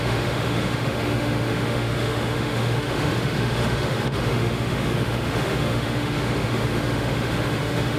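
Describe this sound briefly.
Robin DR460 light aircraft's piston engine and propeller heard inside the cabin, a steady drone on approach to landing.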